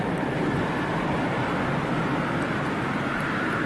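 Bombardier CRJ900ER's twin turbofan engines on final approach, a steady jet rumble as the aircraft moves away.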